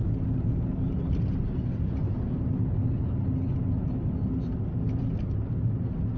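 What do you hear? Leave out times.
A car driving along a paved road: a steady low engine drone with road noise.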